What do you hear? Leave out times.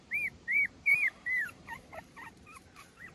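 Young puppy whimpering in short, high-pitched, arching cries.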